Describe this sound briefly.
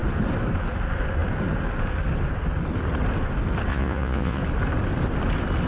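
Wind buffeting the microphone of a helmet-mounted camera while a mountain bike rolls along a dirt track, with steady tyre and trail noise and a few short clicks from the bike and ground.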